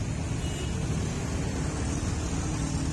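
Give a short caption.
Stopped traffic queue: heavy lorries' diesel engines idling steadily, with motorcycles riding past.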